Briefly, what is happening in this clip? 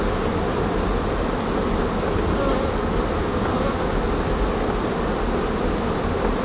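Steady, even hum of a honey bee colony at work inside the hive, with a faint, constant high-pitched tone above it.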